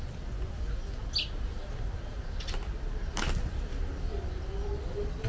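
A few short, high bird chirps over a steady low outdoor rumble, with a sharp click about three seconds in.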